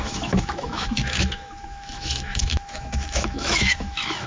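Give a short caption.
Scattered knocks and scrapes of handling on a boat's bait board, with a few sharp knocks, a low rumble and a faint steady high hum underneath.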